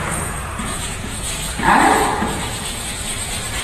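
Chalk writing on a chalkboard: faint scratching, with one short spoken word about two seconds in.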